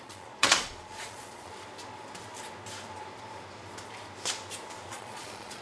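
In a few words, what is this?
knocks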